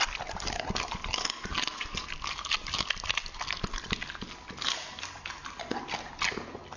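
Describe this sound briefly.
Labrador retriever chewing with its mouth open: a dense, irregular run of quick wet crunches and smacks.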